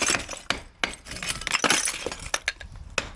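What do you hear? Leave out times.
Loose bricks clinking and clattering as they are pulled out of a cavity wall and dropped onto broken brick rubble, with sharp, irregular knocks of a hand hammer against the brickwork.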